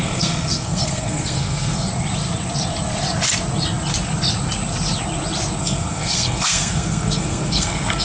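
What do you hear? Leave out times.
Outdoor pondside ambience.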